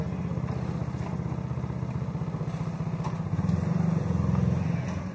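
Small commuter motorcycle's single-cylinder engine idling with a rapid, even beat, running louder for about a second some three and a half seconds in. The sound cuts off abruptly near the end.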